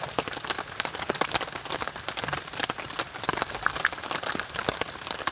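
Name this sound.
rain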